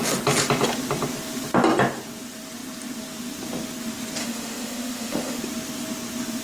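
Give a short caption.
A chef's knife slicing a lemon on a wooden cutting board: short runs of knife strokes knocking on the board.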